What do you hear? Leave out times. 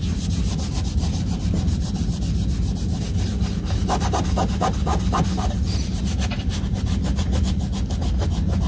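Microfiber towel rubbing over an SUV's plastic and chrome running board, a continuous scrubbing rub of quick wiping strokes.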